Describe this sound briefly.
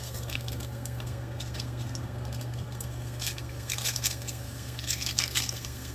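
A saucepan of ramyeon broth boiling on a glass-top stove.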